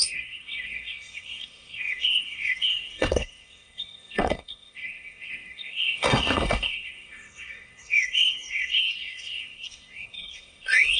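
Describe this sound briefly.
Songbirds chirping and twittering without a break.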